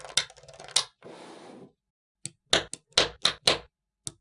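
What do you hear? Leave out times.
Small steel magnetic balls clicking and clacking together in quick runs as they are laid down and snapped into place by hand, with stretches of scraping rattle between the runs.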